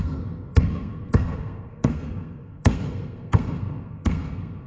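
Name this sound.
basketball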